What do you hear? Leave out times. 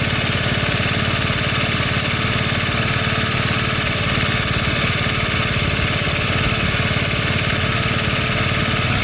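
50cc moped engine idling steadily.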